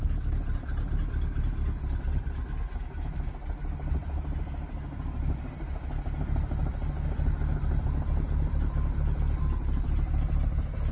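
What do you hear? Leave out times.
1982 GMC C6500 grain truck's engine idling steadily.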